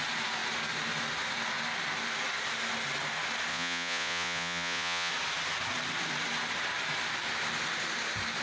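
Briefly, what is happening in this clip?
Model railway diesel multiple unit running on the layout track: a steady whir of its small electric motor and wheels rolling on the rails.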